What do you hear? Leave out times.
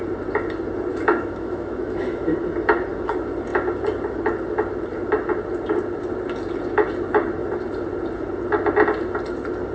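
Hands rubbing a marinade into chicken pieces on a plate make irregular wet squishes and light clicks, over a steady low hum.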